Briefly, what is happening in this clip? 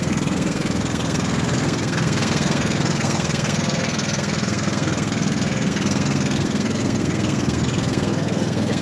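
Engine of a bangka outrigger boat running steadily under way.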